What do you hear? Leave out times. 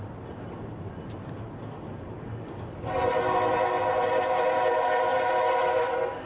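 Air horn of an approaching CN freight train led by an EMD SD60 locomotive.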